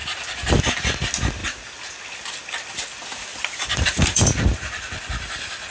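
Rapid, rhythmic panting close to the microphone, in two short runs: one about half a second in, and a louder one about four seconds in.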